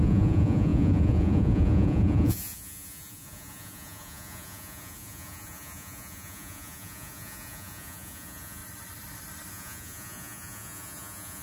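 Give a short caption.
CNC plasma torch cutting 4 mm Corten steel plate: a steady hiss of the cutting arc with a high, sizzling edge.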